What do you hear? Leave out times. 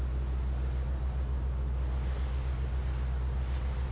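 A boat's engine running steadily at constant speed: a loud, even low drone with a deep hum that does not change.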